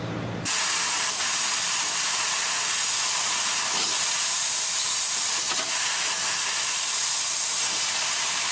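Laser cutting machine cutting thin metal sheet: a loud, steady hiss of assist gas from the cutting nozzle that starts suddenly about half a second in, replacing a lower machine hum.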